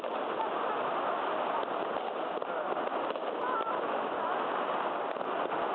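Spring Festival firecrackers and fireworks going off all around, so many pops so close together that they run into one steady crackle, like heavy rain.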